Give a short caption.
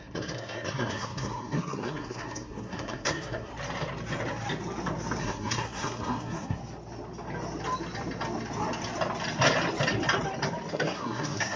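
Komatsu PC75 mini excavator's diesel engine running as the machine works and travels on its steel crawler tracks, with irregular metal clanks and rattles.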